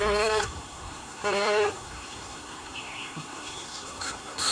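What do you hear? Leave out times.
Red mason bees (Osmia cornuta) buzzing, with males scrambling to mate with a female.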